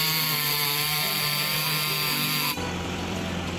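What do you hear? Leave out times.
Small top-handle petrol chainsaw running at high revs as it cuts through a round wooden post.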